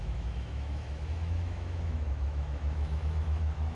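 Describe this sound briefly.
A motor vehicle passing close by.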